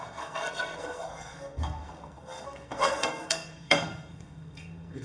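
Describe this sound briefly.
Metal spoon and utensils clinking and scraping against spice jars, steel bowls and a wok.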